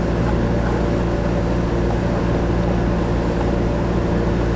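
Steady low electrical or mechanical hum with a faint hiss, unchanging throughout: workshop background hum. Nothing else stands out above it.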